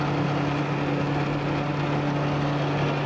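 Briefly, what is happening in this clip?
Catamaran's Yanmar marine diesel engines running in a steady drone while manoeuvring the boat into a berth under joystick control.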